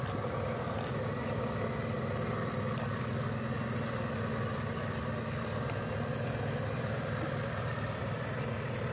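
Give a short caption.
Radio-controlled excavator's motors running steadily as it digs and swings its arm, with a few light clicks.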